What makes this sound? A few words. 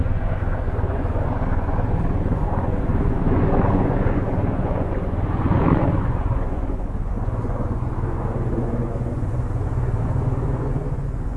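helicopter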